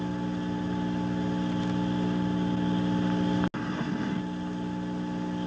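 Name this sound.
hum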